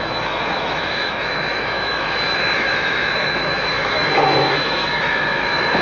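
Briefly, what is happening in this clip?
Steam locomotive 934 and its carriages arriving slowly, a steady rumble with no beat that grows louder as the engine draws close.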